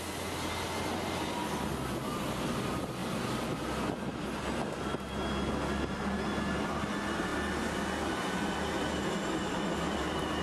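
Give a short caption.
Hong Kong double-decker tram running along its street tracks: a steady rumble of steel wheels on rail, with faint whining tones over it.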